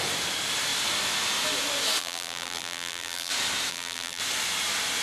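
Steady hissing room noise with indistinct voices in the background, swelling briefly twice.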